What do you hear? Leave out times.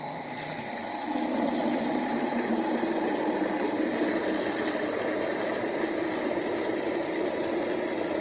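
Garden hose running water into a plastic bucket chicken waterer.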